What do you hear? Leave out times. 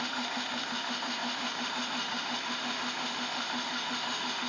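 Lathe running with a 110 mm carbide-tipped saw blade cutting into a metal workpiece, a dense high-pitched cutting noise.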